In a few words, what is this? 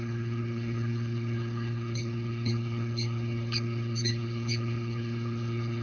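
peregrine falcon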